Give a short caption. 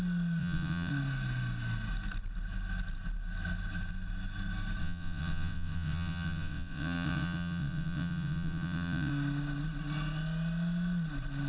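Honda CBF 600's inline-four engine running under a motorcycle rider on a mountain descent.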